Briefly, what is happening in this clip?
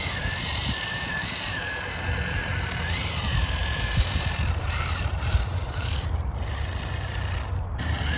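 Electric drivetrain of a 1/10-scale RC rock crawler whining as it crawls over logs and roots, the pitch wavering with the throttle. Its tyres and chassis knock and scrape on the wood.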